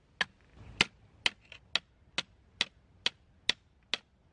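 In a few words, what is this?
scraping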